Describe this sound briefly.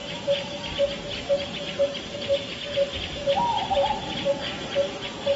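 Wildlife ambience.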